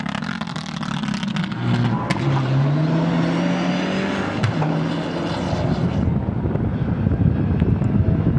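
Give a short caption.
Mitsubishi Lancer Evolution rally cars at full throttle, engines revving up in steps through quick gear changes, pass after pass.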